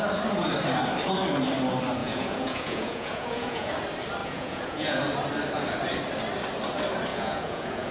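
A voice speaking over a ballpark's public-address system, echoing across the stands.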